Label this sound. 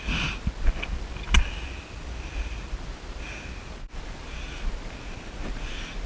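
breathing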